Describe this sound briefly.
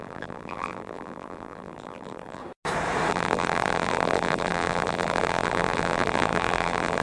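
Nilgiri Mountain Railway toy train heard from on board as it runs along the line.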